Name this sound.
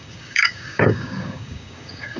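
click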